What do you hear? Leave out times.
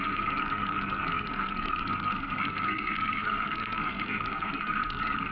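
ATV engine running steadily while riding over rough ground, heard from a camera mounted on the machine, with a steady high whine throughout.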